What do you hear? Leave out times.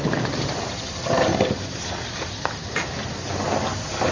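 Paddy (unhusked rice) being raked out to dry with a long-handled rake.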